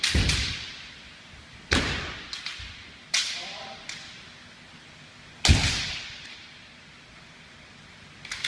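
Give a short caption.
Kendo sparring.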